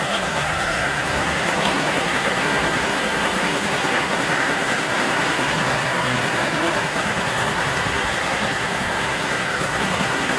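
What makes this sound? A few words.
motorcycle engine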